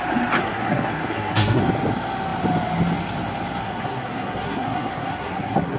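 Hindustan wheel loader's diesel engine running under load with a steady high whine, as the bucket is dragged across loose gravel to spread it. A short sharp hiss sounds about one and a half seconds in.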